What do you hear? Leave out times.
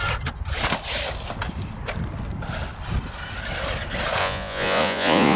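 Traxxas UDR RC truck on a 6S battery, its electric motor whining up and down in about four bursts of throttle, with tyres scrabbling on stony ground, as it is driven at a mound to jump.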